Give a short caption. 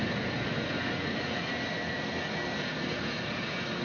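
Boeing 707's four jet engines at takeoff power through the takeoff roll.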